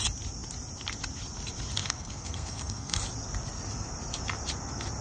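Small paper instant-coffee sachet being handled and torn open: scattered light crinkles and clicks, the loudest just after the start. A steady high insect drone runs underneath.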